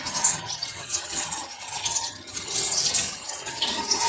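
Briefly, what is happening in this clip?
Egg-topped eggplant halves frying in oil in a nonstick pan: a steady sizzling and crackling.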